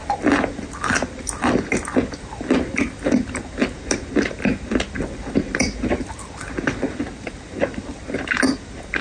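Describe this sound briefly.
Close-miked biting and chewing of a dry, crumbly white chalk-like lump: irregular crisp crunches and crumbling cracks.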